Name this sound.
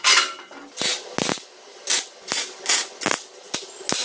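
hammer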